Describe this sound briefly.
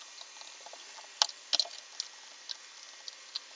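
Bone folder and fingertips pressing and rubbing damp leather while molding detail into a holster: soft squishing with scattered light clicks and taps.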